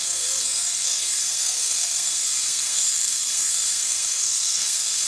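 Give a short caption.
Gas brazing torch flame hissing steadily while heating a carbide tip into a wire-drawing die for brazing. Faint wavering pitched sounds sit underneath.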